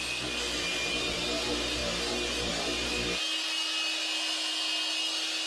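Long power sander running steadily against cured fairing compound on a fiberglass boat transom. Its low rumble drops away about three and a half seconds in, leaving a steady whine.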